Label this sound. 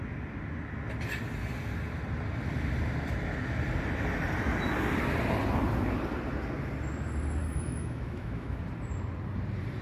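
traffic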